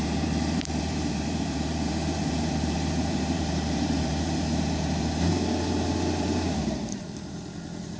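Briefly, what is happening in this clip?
Jacobsen R-311T commercial mower's engine running at a steady speed.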